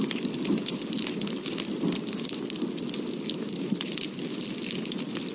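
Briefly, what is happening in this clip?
Close handling noise from paper, fabric and drawing tools: irregular small clicks and crinkles over a steady low hum.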